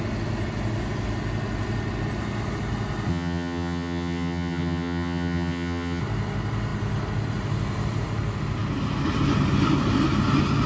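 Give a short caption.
Bizon Z056 Super combine harvester running while harvesting, its SW-400 six-cylinder diesel engine holding a steady drone.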